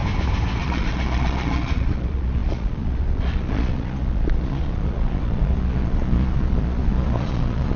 Alexanderplatz, Mitte, Berlin, Germany - walking, construction site
Sonopoetic paths Berlin
4 September 2015